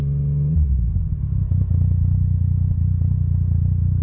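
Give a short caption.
Yamaha Tracer 900 GT's three-cylinder engine through an Akrapovic exhaust, on a Woolich dyno tune, heard from the rider's seat while riding.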